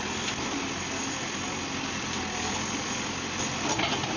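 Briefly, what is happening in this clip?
Backhoe loader's diesel engine running steadily while the rear backhoe digs.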